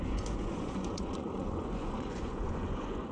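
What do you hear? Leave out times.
Steady low rumble of wind buffeting an action camera's microphone.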